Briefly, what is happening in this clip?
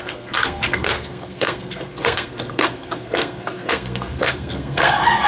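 Close-miked chewing of raw, uncooked Dinurado white rice: many sharp crunches of the hard grains cracking between the teeth.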